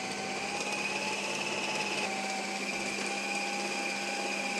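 Electric food processor motor running steadily with a high whine, its blade mincing raw chicken with onion and green chillies into a paste.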